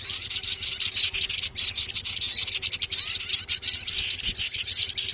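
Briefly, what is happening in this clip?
Dense chorus of small songbirds chirping and twittering rapidly and without pause, a lure recording for calling in small birds, over a steady low hum.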